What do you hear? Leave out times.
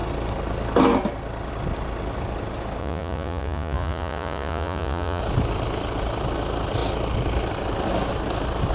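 A heavy engine running steadily, with a few sharp knocks.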